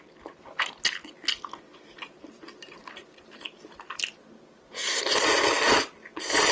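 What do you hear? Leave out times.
Close-miked chewing and wet mouth clicks from eating tuna kimbap and ramen.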